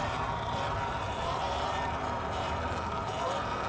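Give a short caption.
Sur Ron electric dirt bike's motor whining, its pitch gliding up and down with the throttle, over steady wind and road noise.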